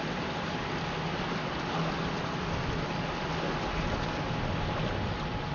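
Steady rush of turbulent river water flowing fast below a dam.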